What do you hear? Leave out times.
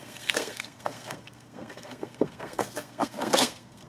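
Dry leaf litter and banana peels rustling and crackling as the peels are spread out, a run of irregular snaps and clicks.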